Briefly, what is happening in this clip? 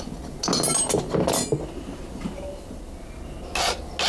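Flat hand file rasping across a small metal knife end cap. There is a short run of about four strokes.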